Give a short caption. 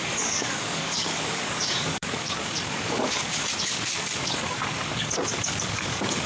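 A bird calling.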